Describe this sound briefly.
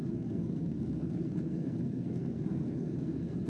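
Steady low engine and airflow noise inside the cabin of a Boeing 767-400ER during its climb.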